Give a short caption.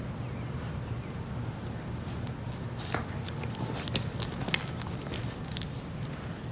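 A puppy tugging and shaking a plush toy.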